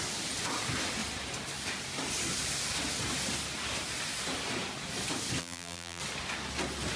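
Auro AMP 500 pouch form-fill-seal packing machine running: a steady hiss with short mechanical knocks every second or so as the filler and sealing jaws cycle.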